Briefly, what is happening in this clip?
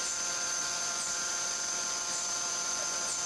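Forging machine with a hydraulic press and electric-resistance heating, running: a loud, steady whine of several tones.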